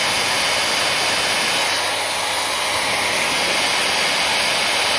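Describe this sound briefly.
Handheld hair dryer running on a steady blast of air, its rushing blow and motor hum close up, with two slight dips in level.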